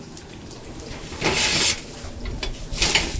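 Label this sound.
spatula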